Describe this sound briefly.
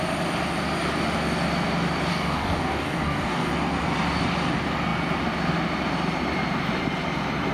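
DB class 218 diesel-hydraulic locomotive working hard as it pulls away with a double-deck train.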